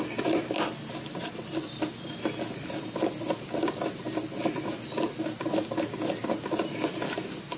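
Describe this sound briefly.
A plastic control guard cover being fitted over a mower engine's throttle linkage and screwed down with a screwdriver: scattered clicks and knocks.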